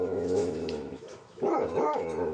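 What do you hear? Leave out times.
A dog giving repeated drawn-out, wavering cries, three in a row.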